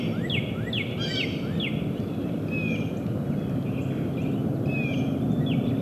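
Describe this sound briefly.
Wild songbirds singing.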